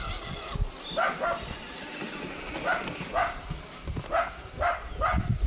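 A dog barking in short, separate barks, about eight of them, coming faster towards the end, with some low thuds near the end.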